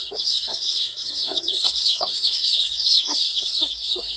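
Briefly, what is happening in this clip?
Many chicks peeping together in a dense, continuous chorus.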